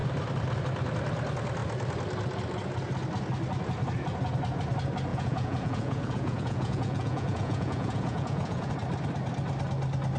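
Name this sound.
tractor engine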